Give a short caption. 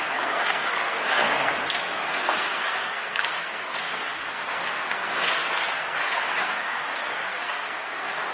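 Ice hockey play in an indoor rink: a steady scraping of skate blades on the ice, broken by frequent sharp clacks and knocks of sticks and puck.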